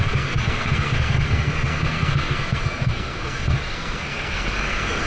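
Riding noise from a bicycle on city pavement, picked up by a camera mounted on the bike: a steady low rumble with many small irregular knocks and rattles as it rolls over the surface. City traffic hisses behind it, and things ease slightly near the end as the bike slows.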